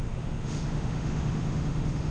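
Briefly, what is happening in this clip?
Pickup truck driving, heard from inside the cab: a steady low engine and road rumble.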